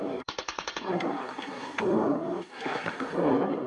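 Rally car running hard, heard from inside the cabin: engine and road noise swelling and dipping, with a short rapid burst of about a dozen sharp cracks about half a second in.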